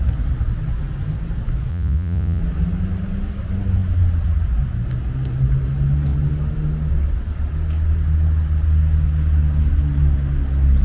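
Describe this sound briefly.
Motor vehicle engine running close by.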